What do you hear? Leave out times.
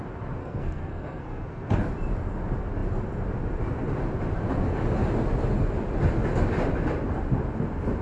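R62A subway car running between stations, heard from inside the car: a continuous rumble of wheels on track that grows louder.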